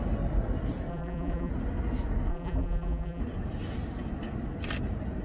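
Low, steady rumble of a GBRf Class 66 diesel locomotive, its two-stroke V12 engine, as it approaches slowly at the head of a light engine move, with three short sharp clicks over it.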